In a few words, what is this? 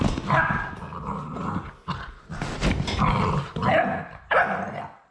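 puppy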